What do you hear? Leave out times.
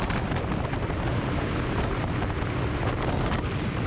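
Bass boat running fast across open water: a steady outboard engine drone under heavy wind buffeting on the microphone and the rush of water along the hull.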